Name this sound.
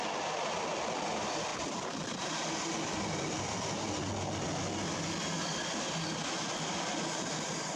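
freight train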